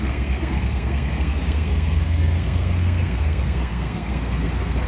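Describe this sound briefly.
Steady city street noise.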